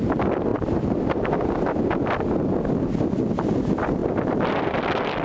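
Wind buffeting the camera microphone outdoors: a loud, steady rumble with crackles, which cuts off suddenly at the end.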